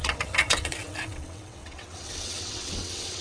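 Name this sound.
running water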